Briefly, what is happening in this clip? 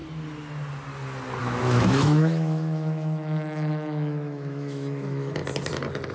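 Ford Fiesta ST mk7's turbocharged 1.6 EcoBoost four-cylinder, stage 1 with a Milltek full exhaust, driven hard past.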